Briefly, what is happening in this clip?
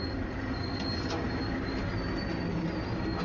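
Amtrak passenger cars rolling slowly past on steel wheels, with a steady low rumble and many sharp clicks and clanks from the wheels and trucks over the rail joints.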